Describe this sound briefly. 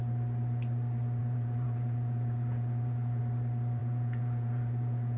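Steady low hum of a running kitchen appliance, with a few faint light clicks of a metal spoon against a ceramic soup bowl.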